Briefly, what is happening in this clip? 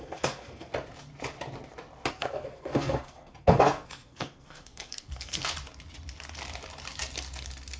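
Trading-card unboxing handling noise: a cardboard box sleeve opened, foil packs crinkling and tearing, and cards slid and tapped together. Irregular crackling and clicks throughout.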